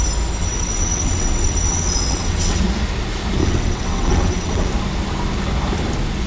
Soundscapes > Urban
Garbage Truck in the Rain
The stereo sound of a garbage truck making its way down the street that takes place every other Thursday at 11:30am here in the rainy PNW. Captured on Zoom F3 with SO.1 omni mics outside of my kitchen window onto the alley.